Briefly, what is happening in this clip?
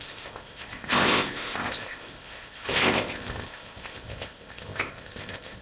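Puppies playing in crumpled brown packing paper: the paper crinkles and rustles in irregular spurts, with thumps and paw steps on a hard floor.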